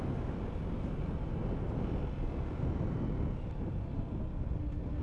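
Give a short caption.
Yamaha Sniper 155 motorcycle's single-cylinder engine running, heard with steady wind noise over the camera microphone.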